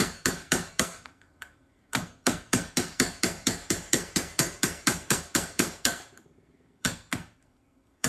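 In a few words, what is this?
hammer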